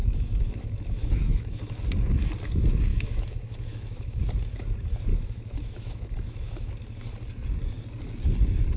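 Mountain bike rolling over grass and loose gravel, heard as a heavy, uneven rumble of wind buffeting the action camera's microphone that swells and fades, with scattered light ticks and rattles from the tyres and bike.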